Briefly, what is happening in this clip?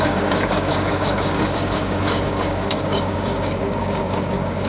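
Compact tractor's diesel engine running steadily as its rear-mounted rotavator churns through grassy soil, with scattered sharp clicks. It grows slightly fainter through the stretch.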